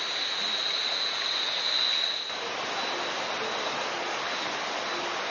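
Steady rush of flowing stream water, with an insect's high, steady trill over it that drops off about two seconds in.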